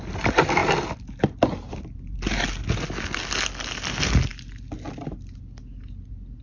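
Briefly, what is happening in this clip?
Toy packaging handled and torn open by hand.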